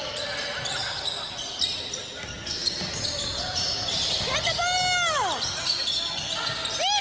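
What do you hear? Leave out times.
Basketball game sounds in a gym hall: a ball bouncing on the hardwood court and a constant murmur of players' and spectators' voices.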